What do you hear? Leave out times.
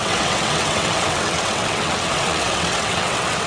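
Half-feed combine harvester running steadily as it cuts and threshes wheat, its engine and threshing mechanism making a continuous machine noise.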